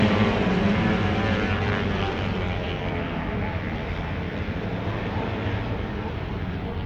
Silverstone Circuit, Towcester, UK - british motorcycle grand prix 2021 ... moto three ...
moto three qualifying two ... wellington straight ... olympus ls 14 integral mics ...
England, United Kingdom